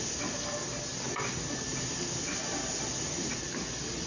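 Baby carrots dropped into a speckled enamel roasting pan of pot roast, making a few light knocks, the loudest about a second in, over a steady hiss.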